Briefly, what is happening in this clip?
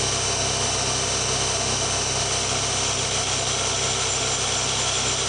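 Tool-and-cutter grinder running steadily.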